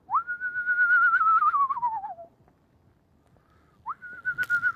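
Whistled imitation of an eastern screech owl's whinny, given twice. Each whistle swoops up, holds a slightly wavering note, then slides down over about two seconds. There is a sharp click during the second whistle.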